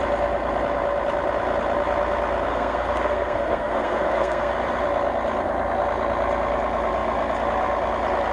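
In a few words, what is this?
truck engine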